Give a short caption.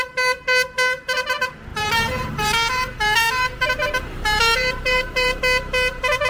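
A bus's multi-tone 'telolet' (basuri) horn playing a fast tune of short notes.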